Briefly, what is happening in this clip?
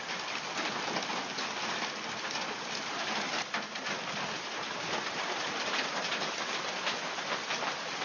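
Hail falling hard, the stones not quite golf-ball sized: a dense patter of impacts with sharper single knocks among them.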